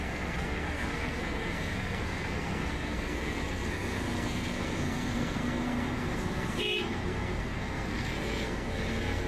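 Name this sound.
vehicle engine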